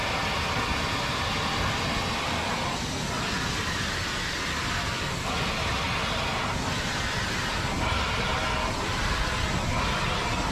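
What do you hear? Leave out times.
Steam locomotive running along the line.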